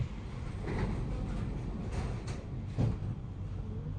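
Sliding doors of a Kawasaki-CRRC Sifang C151B metro train carriage closing, with a few knocks, the sharpest about three seconds in, over the steady hum of the train's equipment.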